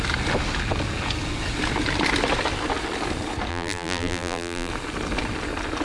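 Wind rumbling on the microphone over a Transition Sentinel 29er mountain bike rolling down a dirt trail: tyre noise on the dirt with scattered clicks and rattles from the bike over bumps.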